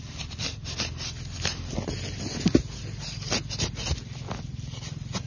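Dry leaf litter and twigs crackling and rustling in irregular small clicks as a person shifts and reaches among them.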